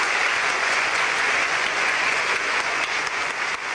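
Audience applauding steadily, the applause beginning to thin near the end.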